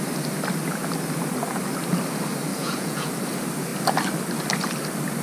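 Steady low drone of boat motors on the river, with a few light clicks and taps about three and a half seconds in.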